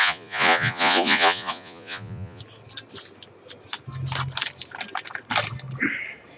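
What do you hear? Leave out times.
Foil trading-card pack wrapper being torn open and crinkled.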